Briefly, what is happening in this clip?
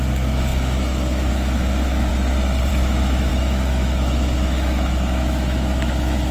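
Sany SY55C mini excavator's diesel engine running steadily.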